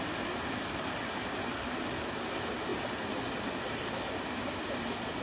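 Jet fountains spraying up and falling back into a shallow pool: a steady, even rush of splashing water.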